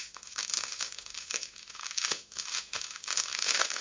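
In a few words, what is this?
plastic packet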